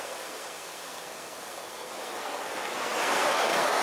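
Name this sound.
sea waves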